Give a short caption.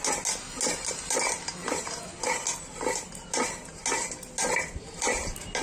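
A stainless steel bowl clanking as masala-coated okra strips are tossed and mixed in it.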